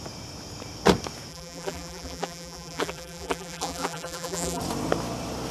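A car door shuts with a thud about half a second in, followed by a run of footsteps on asphalt. Near the end a car engine starts and settles into a steady idle.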